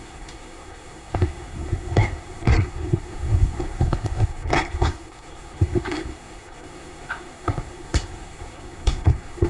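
Scattered sharp clicks and taps of a screwdriver and small metal parts handled inside an open laptop's chassis, a few seconds apart, the loudest two to five seconds in.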